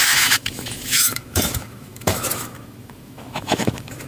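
Styrofoam packing rubbing and scraping against a boxed vacuum tube and cardboard as it is twisted off, in short bursts at the start and about a second in, with two sharp clicks, then mostly quiet.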